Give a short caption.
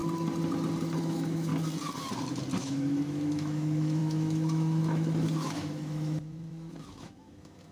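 Electric juicer running with a steady motor hum and grinding as lemon pieces are pushed down its feed chute.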